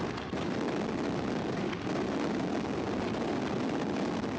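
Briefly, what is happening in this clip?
Bolognese firework battery going off at ground level: firecrackers and fountains detonating so rapidly that they merge into one loud, steady din.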